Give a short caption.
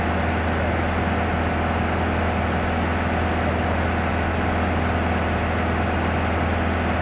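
Light touring aircraft's piston engine and propeller running steadily in flight, heard from inside the cabin: a deep, unchanging drone with a steady hiss above it.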